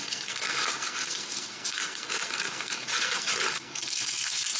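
Printed paper bouquet wrap crinkling and rustling, with scissor snips and irregular crackly clicks as fresh peony stems are unwrapped and trimmed.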